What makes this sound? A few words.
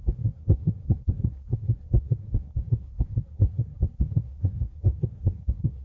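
heartbeat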